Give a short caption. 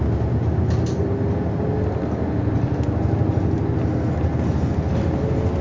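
City bus diesel engine heard from inside the cabin, accelerating away from a stop: its note climbs, drops at a gear change and climbs again, over a steady rumble and road noise.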